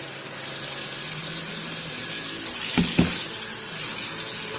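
Kitchen faucet running steadily into a plastic tub of soapy, soaking fiber in a stainless steel sink, with two short knocks close together about three seconds in.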